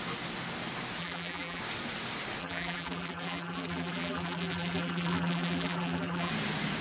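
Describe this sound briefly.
Steady hiss of wintry rain falling on wet pavement, slush and parked cars, with a few scattered ticks of drops.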